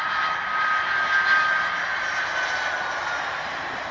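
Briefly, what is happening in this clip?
Airbus A300-600ST Beluga's twin turbofan engines on landing approach.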